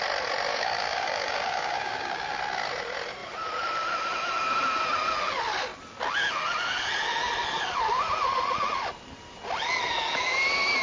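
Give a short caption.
Electric drive motor and gearbox of an RC model 6x6 trial truck whining as it crawls through sand and rocks, the pitch rising and falling with the throttle and cutting out briefly a few times.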